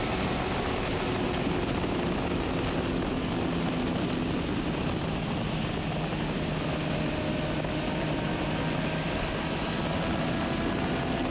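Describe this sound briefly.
Motorcycle engine at a steady highway cruise, its note drifting only slightly in pitch, under heavy wind and road rumble.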